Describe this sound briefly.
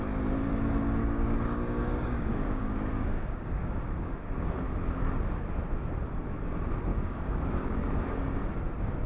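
KTM RC 390's single-cylinder engine pulling through the gears in traffic, its revs rising and dropping again and again, over a steady low rumble of wind and road.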